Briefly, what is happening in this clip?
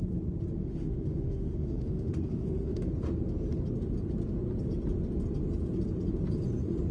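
Airbus A330-200 cabin rumble after touchdown.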